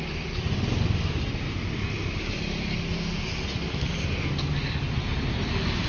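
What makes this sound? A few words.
road traffic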